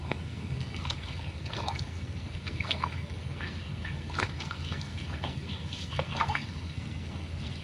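Hands splashing and sloshing in shallow stream water while a small fish is rinsed and cleaned, over the trickle of the stream. Irregular small splashes and drips, with a few louder ones about three seconds in and again past six seconds.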